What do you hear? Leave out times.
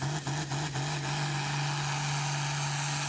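Pulling tractor's diesel engine at full throttle hauling a weight-transfer sled.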